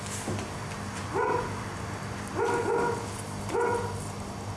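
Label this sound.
dog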